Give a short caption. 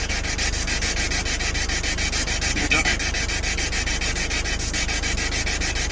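Steady chorus of insects in the summer trees, a fast, even pulsing buzz that holds without a break.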